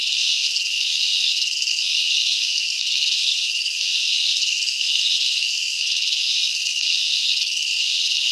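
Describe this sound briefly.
Insect chorus.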